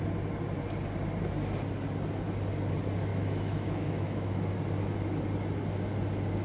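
LG clothes dryer running with its cabinet panel off, its drum motor turning with a steady low hum and an even rumble; it is running normally again on a newly replaced capacitor.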